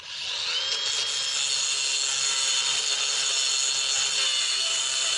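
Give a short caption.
Cordless angle grinder cutting into a steel rail.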